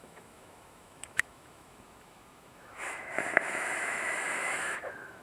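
A two-second draw on a rebuildable dripping atomizer (Kennedy clone with a 0.8-ohm kanthal coil): a steady airy hiss of air pulled through the airflow over the firing coil, with a thin whistle in it. A small click comes just before, about one and a half seconds in.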